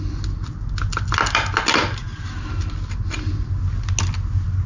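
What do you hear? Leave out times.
Hand tools clicking and clinking against a metal throttle body as it is taken apart.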